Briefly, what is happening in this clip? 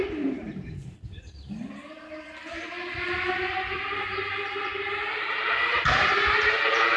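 Autocross racing car engines on a dirt track.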